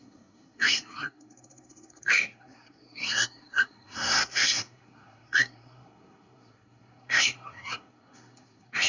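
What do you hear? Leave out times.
Nias hill myna calling in full voice after its bath.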